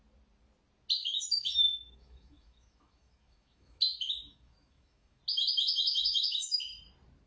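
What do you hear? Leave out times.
European goldfinch singing in short phrases of rapid high twittering trills and chirps, some ending in a quick falling note.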